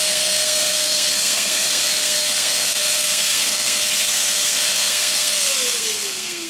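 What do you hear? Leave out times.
Dirt Devil Power Reach Multi-Cyclonic bagless canister vacuum running steadily, with a constant motor whine over the rush of suction.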